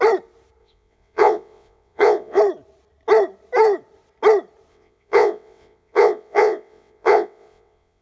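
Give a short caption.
Young Leopard Coonhound pup barking treed, head up at a squirrel hide in a tree: a string of short barks, the sign that it has the quarry treed.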